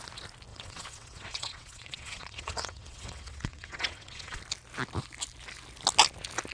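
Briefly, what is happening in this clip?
Slime being squished and stretched by hand, giving irregular sticky clicks and crackles.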